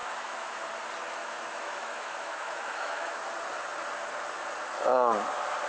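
Insects trilling steadily and high in the background. About five seconds in, a person makes one short, loud vocal sound that falls in pitch.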